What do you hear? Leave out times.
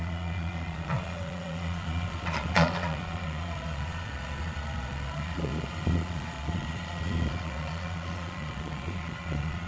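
Daewoo 130W-V wheeled excavator's diesel engine running steadily while the machine swings, digs and loads soil.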